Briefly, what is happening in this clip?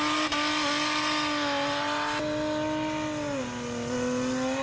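Car doing a burnout, its engine held at high, steady revs while the rear tyres spin and smoke.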